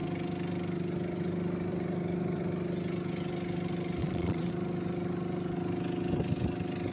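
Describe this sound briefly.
Small engine of a wooden longboat running steadily at an even speed.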